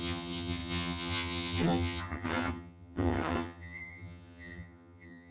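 Tap water runs onto rice as it is rubbed and washed by hand in a rice cooker's metal inner pot. The water stops about two seconds in, and a few loud clunks follow as the pot goes into a Cuckoo induction rice cooker. Then the cooker's control panel gives three short beeps as its buttons are pressed.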